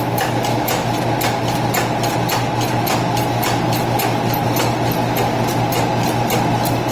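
A running machine gives a steady mechanical hum with a sharp, regular click about twice a second.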